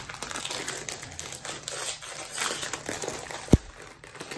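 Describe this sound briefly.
A Lego minifigure plastic blind bag crinkling as it is handled and torn open.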